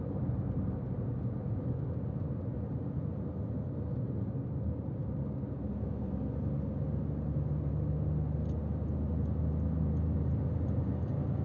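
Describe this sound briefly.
Steady road noise of a car driving, with tyre and engine noise heard from inside the cabin.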